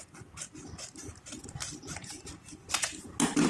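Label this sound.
scissors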